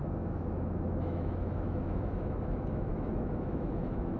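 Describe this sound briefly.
Inside a moving car: the steady low drone of engine and tyres on the road, with a few brief knocks.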